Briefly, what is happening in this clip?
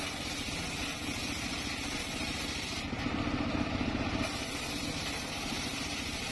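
Homemade engine-driven circular saw bench running steadily while its blade rips waru wood into battens.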